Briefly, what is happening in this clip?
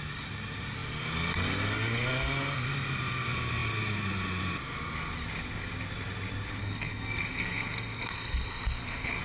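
Motorcycle riding noise.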